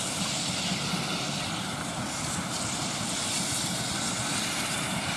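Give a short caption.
Ex-Ministry of Defence saddle-tank steam locomotive working a four-coach train, heard from across a field: a steady low rumble of the engine and the coaches running, with a faint pulse to it.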